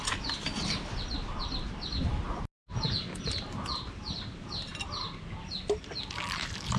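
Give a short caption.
Metal spoon stirring and scraping a thick sauce against a ceramic bowl, with frequent light clinks.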